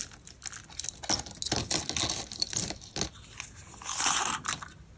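Small clicks and light clinks of a necklace and other jewelry being handled and laid out for measuring, with a brief rustle about four seconds in.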